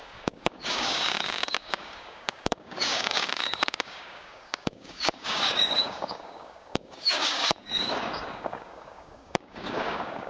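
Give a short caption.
Brothers Pyrotechnics Ultimate Battle of Colours 12-shot firework cake firing.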